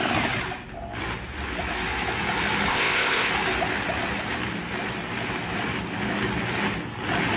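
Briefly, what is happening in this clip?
Electric drill spinning a Yamaha Jog scooter's magneto flywheel through a socket on its nut, driving the ignition coil for a voltage test.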